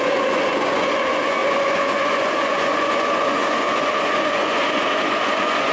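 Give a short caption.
Ezh3 metro train running, heard from inside the passenger car: a steady rumble of the running gear with a whine of several tones that climbs slowly in pitch as the train gathers speed.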